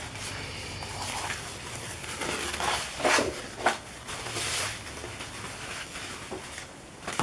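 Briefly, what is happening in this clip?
Thin printed paper napkins rustling as they are handled and slid across a tabletop: several short rustles.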